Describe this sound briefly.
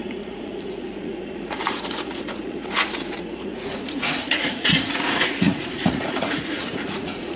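Irregular metallic clattering and knocks as lengths of sheet-metal ceiling trim and hand tools are handled.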